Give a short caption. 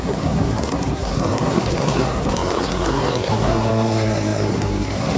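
Loud, steady noise of a bike in motion: a dense rush with a low hum underneath.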